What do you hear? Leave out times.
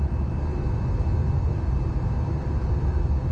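Cabin noise inside an Airbus A321 in the climb after takeoff: a loud, steady low rumble of the jet engines and airflow, with a few faint steady whining tones above it.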